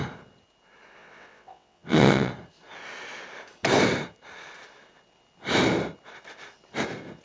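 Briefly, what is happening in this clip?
A person breathing heavily.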